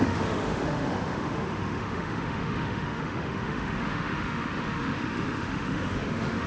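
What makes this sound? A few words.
tram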